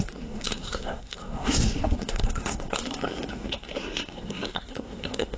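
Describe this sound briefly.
Close-miked eating of a seafood boil in sauce: chewing, biting and lip-smacking, mixed with frequent short clicks and smacks as fingers pull mussels and other pieces from the bowl.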